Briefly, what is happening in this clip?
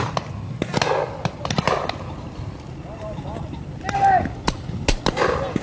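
Beaters calling out in short, repeated cries while driving pheasants out of cover.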